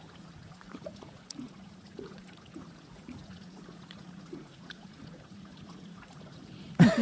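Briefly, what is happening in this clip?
Water trickling and lapping quietly against the boat, with small scattered clicks as a freshly caught bass is handled.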